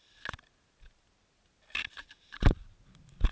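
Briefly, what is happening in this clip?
Water Wolf underwater camera on a fishing line bumping and scraping through kelp: irregular knocks and scratchy rubbing against its housing.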